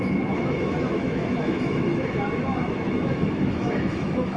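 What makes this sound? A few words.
train horn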